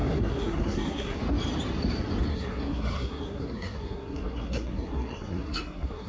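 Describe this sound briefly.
A 1958-built two-car electric multiple unit running past close by, with rumbling wheels, clicks over rail joints and squeals from the wheels.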